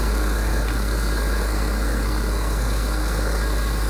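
Loud, steady diesel engine drone with a heavy deep rumble, heard aboard a tugboat.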